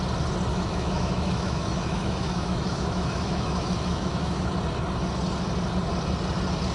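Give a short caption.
Leopard 2 tank's V12 diesel engine running steadily as the tank slowly reverses up the ramp into a ship's vehicle deck.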